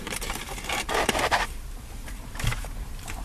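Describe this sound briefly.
Hand rummaging in a car's centre console.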